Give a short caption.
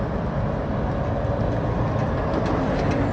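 A convoy of lorries and cars driving past at road speed, a steady rush of engines and tyres.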